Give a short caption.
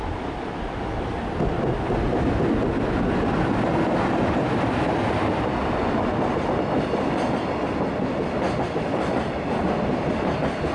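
JR Freight container train, headed by an electric locomotive, passing at speed.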